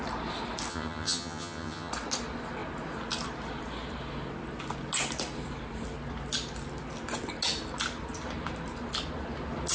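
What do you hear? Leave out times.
Close-miked eating of sesame chicken wings: chewing and mouth smacks heard as scattered wet clicks and squishes at an irregular pace.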